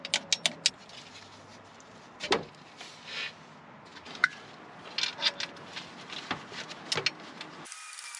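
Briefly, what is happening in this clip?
Hand tools and metal car parts clinking and rattling as components are unbolted.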